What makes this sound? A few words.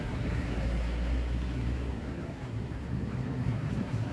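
diesel engine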